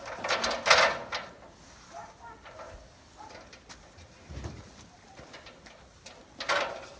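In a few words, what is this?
power drill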